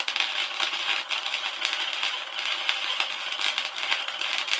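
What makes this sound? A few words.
welding arc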